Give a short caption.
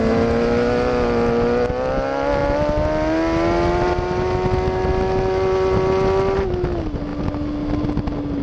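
Yamaha FZ1's inline-four engine running hard at speed.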